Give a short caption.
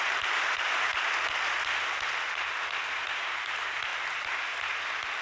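Congregation applauding in a large room, starting suddenly.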